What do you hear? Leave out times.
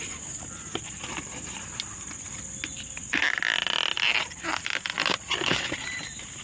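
Outdoor ambience.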